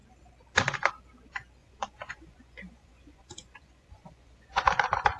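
Computer keyboard keystrokes: a few quick taps about half a second in, scattered single clicks, then a quick run of keystrokes near the end.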